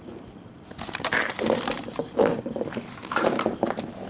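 A cat chewing at a compressed catnip ball: irregular crunching that starts about a second in.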